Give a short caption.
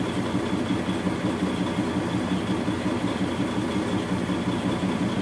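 Darjeeling Himalayan Railway's NDM6 diesel-hydraulic locomotive No. 600 running slowly, its engine a steady throb.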